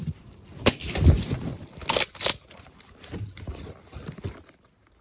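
Handling noise from a phone carried in a mesh MOLLE pouch on a vest: rubbing and dull thumps as the wearer moves, with two sharp cracks a little after two seconds in.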